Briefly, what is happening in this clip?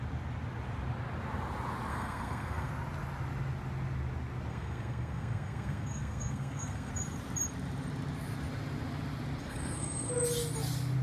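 Road traffic: engines of slow-moving cars and trucks running steadily.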